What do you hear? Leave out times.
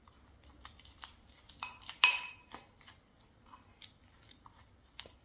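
Metal spoon clinking and scraping against a ceramic bowl while mashing banana into honey and baking soda: irregular taps and scrapes, some with a brief ring.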